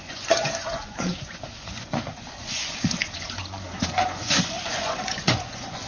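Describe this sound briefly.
Scattered footsteps and knocks on a wooden floor, with small handling noises.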